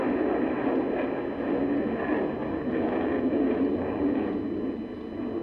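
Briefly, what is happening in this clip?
Sukhoi Su-30 fighter's twin turbofan engines at high power as it flies overhead.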